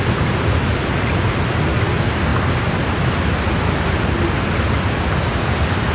Miur Wood hikers 2, California
morning hikers in Miur Wood
Marin, California, United States of America